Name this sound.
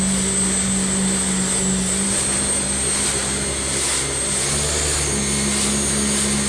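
jet ski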